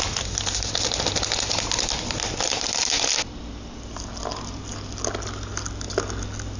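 A plastic drink sachet crinkling and being torn open, a dense run of crackles that stops about three seconds in.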